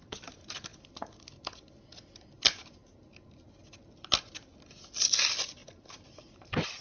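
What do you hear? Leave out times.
A Hot Wheels blister card being torn and peeled open by hand: irregular bursts of tearing cardboard and crinkling plastic, with sharp clicks and rustles.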